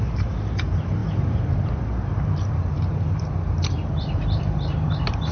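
A steady low hum, like a motor running, with birds chirping from about three and a half seconds in. Faint clicks and smacks of someone eating with their fingers come through.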